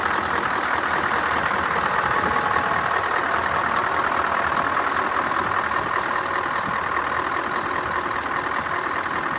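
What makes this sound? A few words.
truck engine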